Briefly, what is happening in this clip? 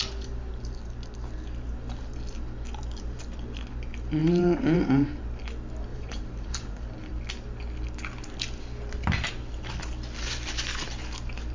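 Close-miked chewing and lip smacking as oxtail meat is eaten off the bone, with many sharp wet mouth clicks throughout.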